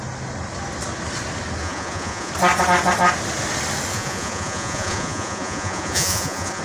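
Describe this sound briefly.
Vehicle engine and road noise heard from inside the cab while driving.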